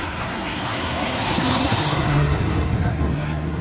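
Small van driving past close by: engine and tyre noise swells to a peak about two seconds in, then fades, over a low steady engine drone.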